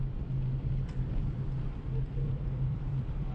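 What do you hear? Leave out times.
A vehicle in motion: its engine hums steadily, over a continuous rumble of road noise.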